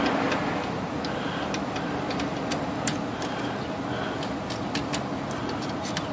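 Light, irregular metal clicks as needle-nose pliers bend a typebar link and tap against the steel typebars of a typewriter's type basket.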